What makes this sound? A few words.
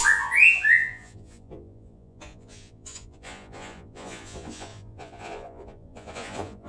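bird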